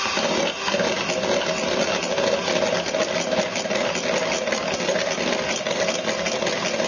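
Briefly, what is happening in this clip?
Electric hand mixer whisking the egg mixture while hot milk is poured in, tempering the eggs for custard.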